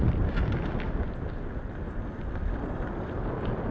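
Wind buffeting the microphone of a handlebar-mounted camera on a moving bicycle: a steady, deep rush of noise.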